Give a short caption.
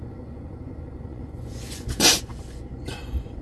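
A man sniffling while crying.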